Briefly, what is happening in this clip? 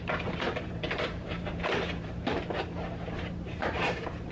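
Thin cardboard box being handled and closed on a desk: about ten irregular taps and scrapes as the flaps are folded and tucked in.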